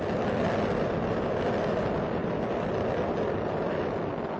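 Space Shuttle Discovery's two solid rocket boosters and three main engines during ascent: a steady, dense rush of rocket exhaust noise.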